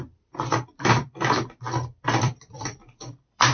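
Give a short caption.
Ratcheting clicks from the chain tensioner dial of a LiTHELi 40V 14-inch cordless chainsaw as it is turned by hand to tension the chain.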